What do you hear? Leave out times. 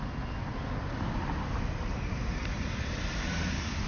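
City street traffic: cars driving past on the avenue, with a low rumble of wind on the microphone.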